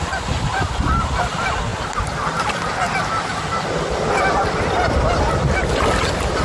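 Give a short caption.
Canada geese giving many short honks.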